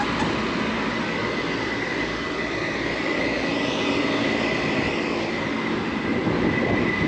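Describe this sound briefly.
Steady mechanical drone of rooftop packaged HVAC units running, their condenser fans and compressors blowing, with a thin steady whine held over it.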